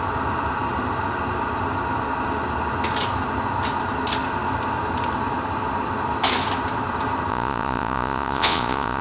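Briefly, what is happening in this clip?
Steady roar of a glassblowing furnace and its gas burners, with a few sharp metal clinks of hand tools now and then.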